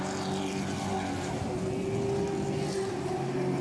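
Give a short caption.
Engines of several short-track racing trucks running hard around a paved oval.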